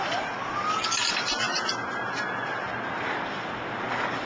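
A distant siren wailing: one faint tone rising slowly in pitch, then fading. A sharp click a little over half a second in is the loudest sound.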